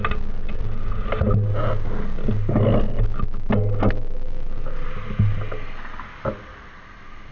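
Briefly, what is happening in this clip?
Steady low rumble of a bicycle ride picked up by a bike-mounted camera: wind and road noise.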